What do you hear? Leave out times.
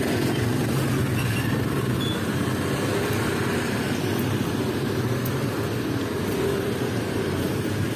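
Street traffic: motorcycles and cars passing.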